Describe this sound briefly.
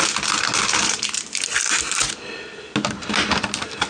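Cardboard and plastic packaging of a Pokémon trading card collection box being handled and unpacked.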